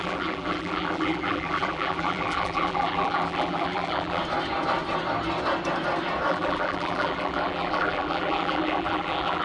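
Tinplate model trains running on the layout's track: a steady, continuous clatter of metal wheels and motors with a low hum underneath.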